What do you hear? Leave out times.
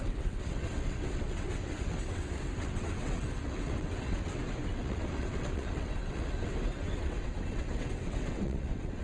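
Freight train cars, tank cars and covered hoppers, rolling past: a steady rumble of steel wheels on rail with scattered clicks as the wheels cross the rail joints.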